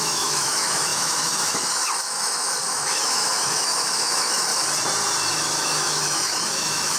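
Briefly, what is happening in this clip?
Cordless brushless drills, a DeWalt Atomic and a Hart 20-volt, boring 1-inch spade bits through 2x4 lumber: a loud, high-pitched motor whine mixed with the bits' cutting noise.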